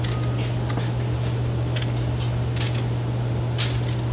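A few faint, short clicks as strawberries are sliced by hand with a small kitchen knife, over a steady low hum.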